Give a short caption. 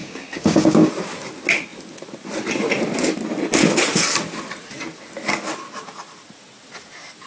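A cardboard shipping box being cut open with a utility knife and unpacked: scraping and rustling of cardboard and packing tape, broken by scattered sharp knocks and taps.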